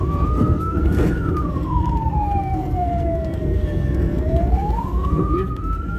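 Ambulance siren wailing: one tone that falls slowly for about three seconds, then climbs again near the end, over a steady rumble of engine and road noise.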